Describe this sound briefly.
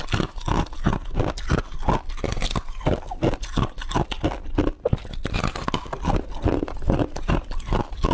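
Freezer frost being bitten off in chunks and chewed close to the microphone.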